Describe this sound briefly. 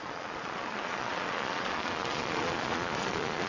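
SUV driving up and pulling in, its tyres and engine a steady rush that grows louder.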